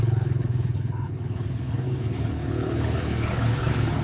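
A steady low engine hum, as of a motor idling, with two short faint keypad beeps in the first second and a half as a phone's dialer is tapped.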